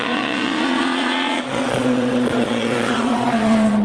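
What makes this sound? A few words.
race car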